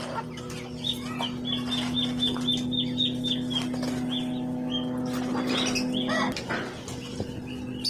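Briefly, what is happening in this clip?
Hens clucking and small birds chirping in a poultry yard, with a few dull strikes of a hoe digging into soil.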